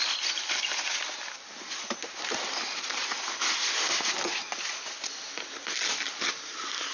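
Footsteps scuffing and rustling on the ground, a string of irregular short crunches with the loudest about six seconds in.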